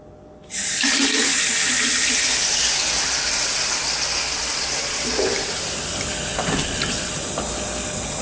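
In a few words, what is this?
faucet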